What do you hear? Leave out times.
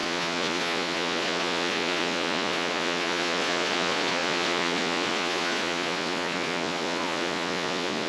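Steady rush of surf washing onto a sandy beach, swelling a little now and then.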